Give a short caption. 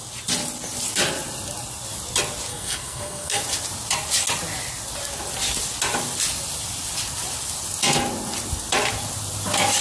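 Meat sizzling on a barbecue grill with a steady hiss, and a dozen or so sharp clicks and clinks scattered through it.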